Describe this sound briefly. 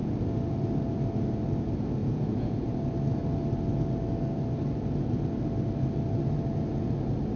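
Steady drone of an airliner's engines and airflow heard inside the passenger cabin after takeoff, with a faint steady whine above the low rumble.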